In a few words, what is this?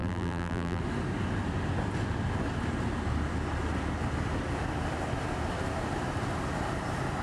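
diesel train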